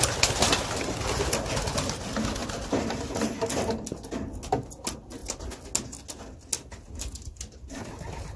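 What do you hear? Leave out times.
Racing pigeons cooing in their loft, with frequent scuffles and clicks of birds moving about.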